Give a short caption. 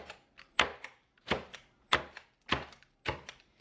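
Spring-loaded stainless steel hand chopper pressed repeatedly down through lettuce onto a wooden cutting board.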